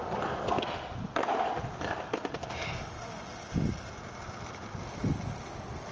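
Skateboard wheels rolling on concrete, then a hard slam about one and a half seconds in as the skater falls and the board clatters away with a few smaller knocks.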